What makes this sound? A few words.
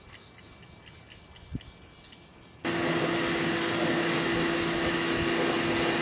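pressure washer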